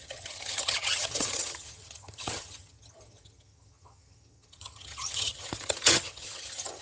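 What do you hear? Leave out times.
Dry, papery shield fronds of a staghorn fern crackling and tearing as the plant is pulled apart and cut with a knife. The crackling comes in irregular bursts with sharp snaps.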